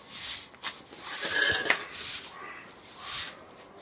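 Long-handled twig broom sweeping over paving slabs: a few short, scratchy strokes.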